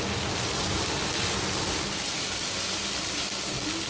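Chopped vegetables and mushrooms sautéing in butter in a non-stick frying pan, a steady, even sizzle.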